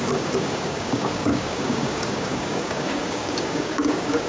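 A few faint, short clicks from the bobbin and fingers while red tying thread is wound onto a hook held in a fly-tying vise, over quiet room tone.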